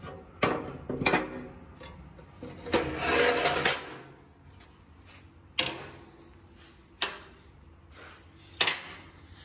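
Hands handling the steel parts of a custom Santa Maria grill: a few sharp knocks on the metal, and a second-long rough sliding rub about two and a half seconds in.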